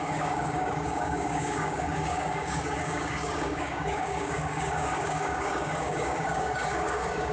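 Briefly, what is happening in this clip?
SFML-720A roll laminating machine running, its rollers drawing printed paper and film through: a steady mechanical hum with a few constant tones over a hiss.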